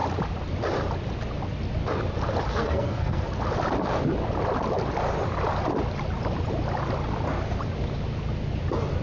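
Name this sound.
splashing water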